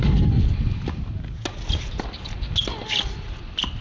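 Tennis rally: sharp pops of racket strikes and ball bounces about once a second, with low wind rumble on the microphone in the first second.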